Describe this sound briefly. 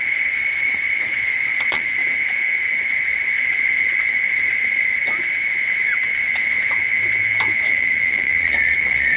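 A steady, high-pitched insect chorus that keeps up without a break.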